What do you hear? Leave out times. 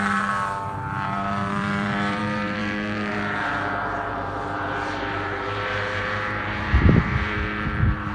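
Radio-controlled Corvus racer flying overhead.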